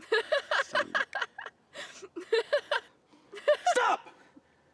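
A man laughing loudly in several bursts of quick ha-ha pulses, the loudest burst near the end.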